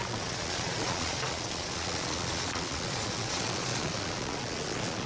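Sea surf washing steadily against a rocky shore, with a few light taps, the sharpest about two and a half seconds in.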